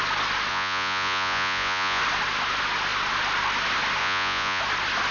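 Steady, even hiss of water falling and spraying down, like a heavy shower or downpour.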